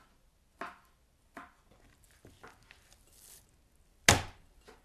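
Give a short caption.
Metal meat tenderizer mallet pounding a slab of raw beef on a wooden cutting board, flattening it.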